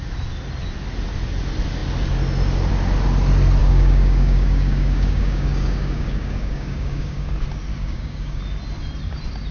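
A passing engine: a steady low hum swells to its loudest about four seconds in, then fades away again.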